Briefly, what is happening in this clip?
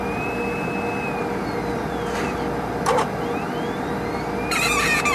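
Squeaky HPLC sample pump running through its repeating cycle.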